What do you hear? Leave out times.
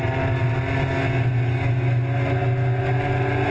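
BMW E36 325's M50 straight-six racing engine heard from inside the car's cabin, pulling hard with its note climbing in pitch, over a steady low drone.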